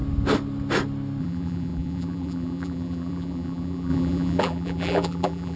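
New Bosch QuietCast brake pads, fitted with their metal clips, clicking as they are handled: two sharp clicks about half a second apart, then a short clatter of clicks near the end as a pad is set into the front caliper bracket. A steady low hum runs underneath.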